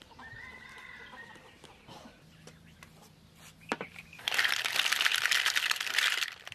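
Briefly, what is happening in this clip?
Freshwater mussel shells clattering and clinking against each other and the metal pot as they are handled and stirred by hand.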